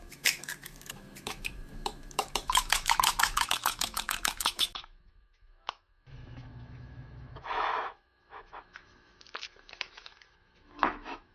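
A fork beating eggs in a wooden bowl: a sharp knock, then rapid, even tapping of about eight strokes a second that stops abruptly about halfway through. Scattered light clicks and a short swish of kitchen handling follow.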